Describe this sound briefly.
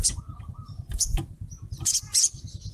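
Olive-backed sunbird calling: about a dozen loud, sharp, very short chips, some in quick pairs, spaced irregularly.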